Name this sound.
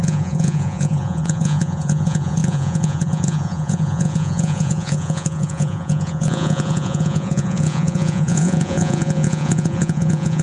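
pickup engine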